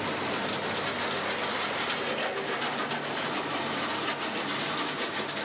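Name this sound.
snowcat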